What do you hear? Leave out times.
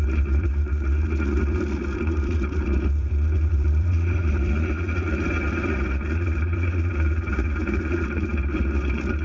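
Polaris RZR 800 side-by-side's twin-cylinder engine running steadily while it drives, with a heavy low rumble.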